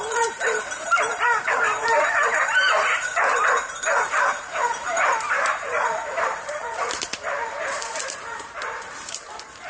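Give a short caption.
Petit basset griffon vendéen hounds giving tongue, the cry of hounds on the line of game.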